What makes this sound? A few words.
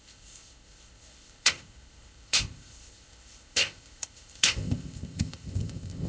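breaking ice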